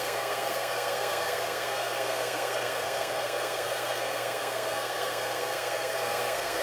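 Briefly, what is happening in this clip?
A small electric appliance runs steadily with a hum and a rushing noise.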